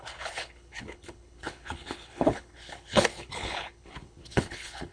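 Stiff painted paper pages rustling and crackling as they are handled and sewn together with needle and thread, with a few sharper crackles spread through.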